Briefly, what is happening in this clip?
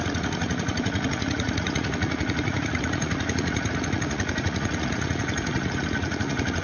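Single-cylinder Kubota diesel engine of a two-wheel walking tractor, running steadily as the tractor drags a leveling board through flooded paddy mud.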